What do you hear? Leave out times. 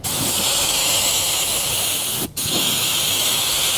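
DeVilbiss StartingLine HVLP spray gun with a 1.8 mm tip spraying catalysed primer, run wide open.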